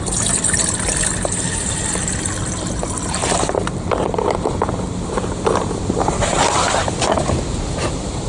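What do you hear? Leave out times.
Water being poured into an empty MSR Seagull stainless steel pot, splashing unevenly as it fills.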